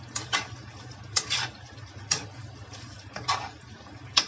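A cooking utensil scraping and stirring in a metal wok as chunks of chicken, potato, carrot and onion in sauce are turned over. There are about six scrapes, roughly one a second, over a steady low hum.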